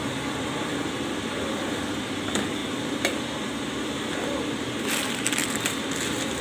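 Small gas-fired coffee roaster running mid-roast, its blower and burner making a steady rushing noise, with a couple of sharp clicks and a short clatter of handling about five seconds in.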